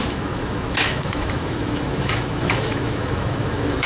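A few short, light metallic clicks and taps of tools and a copper strap being handled against a transformer's iron core, the sharpest about a second in and near the end, over faint background noise.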